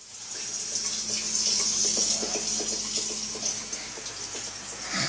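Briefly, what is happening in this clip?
Aquarium air bubbles rising and breaking at the water's surface.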